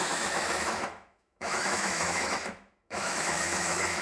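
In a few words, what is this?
food chopper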